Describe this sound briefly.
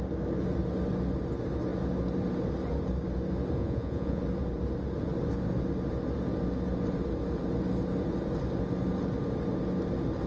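Cabin noise inside an Embraer 190 taxiing: its CF34-10E turbofan engines running at low taxi power, a steady rumble with several steady humming tones.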